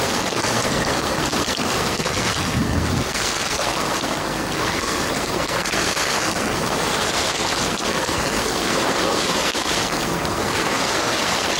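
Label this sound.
waves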